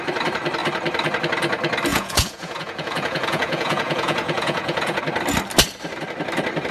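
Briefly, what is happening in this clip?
1919 Jaeger hit-and-miss engine running under the load of two ice cream freezers.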